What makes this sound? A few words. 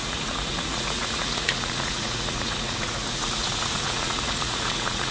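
frying fish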